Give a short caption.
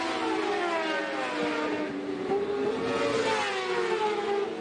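A pack of sport motorcycles racing at high revs, several engines overlapping, their pitch repeatedly climbing and dropping as they shift gears and pass by.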